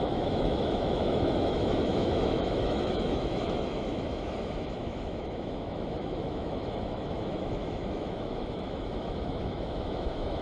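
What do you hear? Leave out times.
Surf surging and washing over a rock ledge in a continuous rush, with wind buffeting the microphone.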